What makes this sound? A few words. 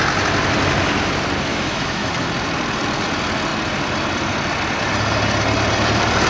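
tractor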